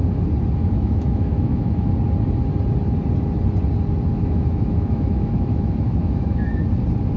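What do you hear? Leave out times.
Airbus A320 cabin noise in flight, heard from inside the cabin: a steady roar of the engines and rushing air with a faint constant whine through it.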